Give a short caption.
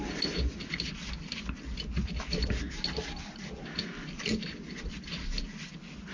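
Small metal brake caliper clips and pins clinking faintly against each other as gloved hands wipe them in a cloth rag, with scattered light clicks and soft rag rustling.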